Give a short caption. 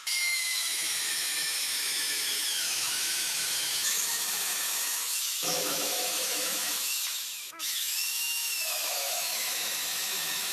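Corded electric chainsaw running and cutting into solid wood, a steady high whine that stops and starts several times.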